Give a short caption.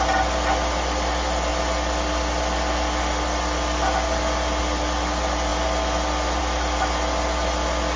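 Steady mechanical hum with several held tones, broken by scattered clicks and knocks.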